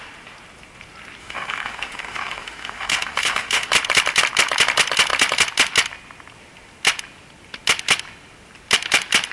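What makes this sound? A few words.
paintball marker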